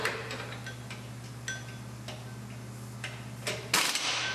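Scattered metal clicks and knocks as the transplanter's gearbox assembly is lowered and fitted onto its frame, with a louder ringing metal clank about four seconds in. A steady low hum runs underneath.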